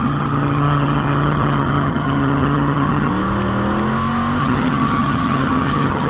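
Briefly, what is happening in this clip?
Stock car's V8 engine heard from inside the cockpit, running loud and continuous.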